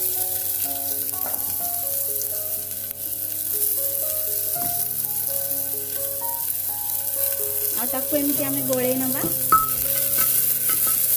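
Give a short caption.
Chopped onion hitting hot ghee and cumin in a pressure cooker, sizzling steadily.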